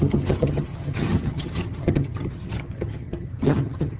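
Cardboard box and packaging being handled: rustling, scraping and light knocks, with one louder thump near the end as a small box is set down on the bench.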